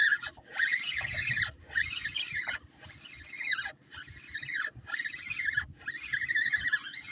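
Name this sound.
fishing reel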